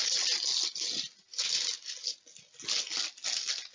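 A thin plastic cover sheet crinkling and rustling as it is handled and smoothed over a sticky diamond painting canvas, in three rough bursts.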